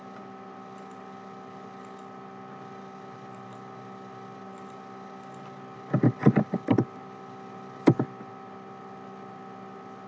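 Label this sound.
electrical hum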